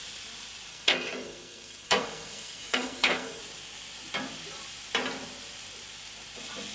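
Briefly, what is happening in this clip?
Meat sizzling on a gas grill and in a frying pan.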